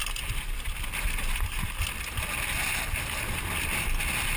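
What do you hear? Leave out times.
Mountain bike descending a dry, rocky dirt trail: tyres rumbling over the ground and wind buffeting the camera microphone, with frequent clicks and rattles from the bike.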